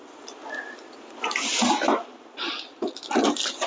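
Plastic wrapping and cardboard packaging rustling and scraping as an espresso machine is lifted out of its box. The sound comes in short irregular rushes, the longest and loudest about one and a half seconds in, with a few sharp clicks near the end.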